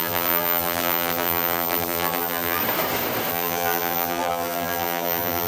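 A train running past: steady, loud rail and wheel noise with a faint thin squeal through it.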